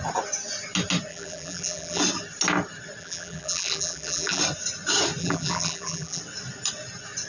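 Scattered knocks, taps and short scrapes as a teak board and a steel hand gouge are handled and set against each other on a workbench. The loudest sharp knocks come about one, two and a half and six and a half seconds in.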